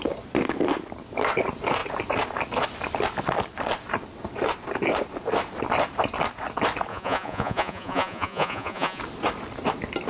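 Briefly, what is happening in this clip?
Close-up chewing and biting of whole cherry tomatoes: a steady run of wet mouth clicks and smacks as the skins are bitten through and the flesh is chewed.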